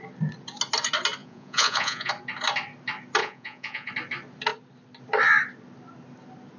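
10 mm spanners clicking and ticking against a nut and bolt as it is tightened, in quick clusters of sharp metal clicks, with a short rasping sound near the end.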